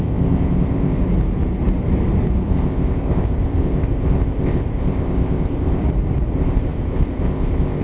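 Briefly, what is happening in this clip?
Steady low rumble of engine and airflow noise inside an Airbus A320 cabin on approach to land, with a faint steady hum under it.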